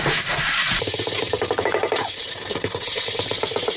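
Kitchen sponge scrubbed hard over the ridged, burnt underside of a frying pan in a stainless-steel sink. From about a second in it is a fast, even rasping of quick repeated strokes.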